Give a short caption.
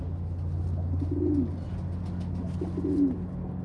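Domestic pigeons cooing.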